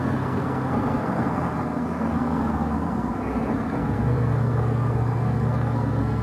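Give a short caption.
Cadillac convertible driving along at a steady speed: the engine drones with road noise underneath.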